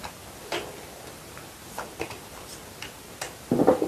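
Tarot cards being dealt onto a table: a few faint, short clicks and taps as cards are laid down, with a soft card rustle near the end.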